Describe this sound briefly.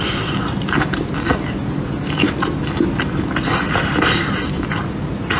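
Close-miked chewing and biting of a soft green chili pepper: a steady run of wet smacks and small crunches.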